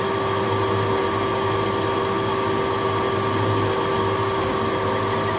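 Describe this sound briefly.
Holbrook C8 metal lathe running, its carbide tool taking a very fine cut along a hardened steel bar: a steady machine whine made of several constant tones. The cut is so light it is barely removing metal.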